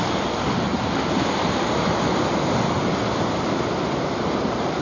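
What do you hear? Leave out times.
Sea surf washing and rushing, with wind buffeting the microphone.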